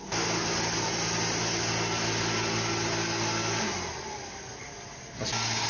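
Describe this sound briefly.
Volvo Penta AQ211A inboard engine running, its revs rising and falling several times.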